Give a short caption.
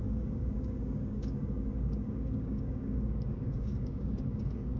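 Steady low rumble of a car being driven along the road, engine and tyre noise heard from inside the cabin.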